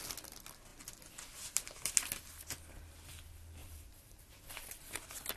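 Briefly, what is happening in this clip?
Clear plastic wrapping on a bolt of fabric crinkling and tearing as it is pulled off and the cloth is unrolled. It comes as faint, scattered rustles and small clicks.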